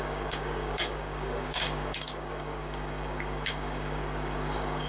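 Whiteboard marker tapping against the board while Arabic letters, dots and vowel marks are written: about five sharp, irregular ticks over a steady low hum.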